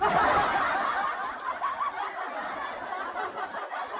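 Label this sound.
laughter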